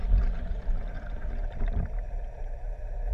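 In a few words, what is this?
underwater water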